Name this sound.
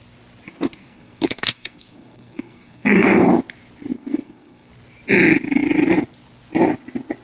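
puppy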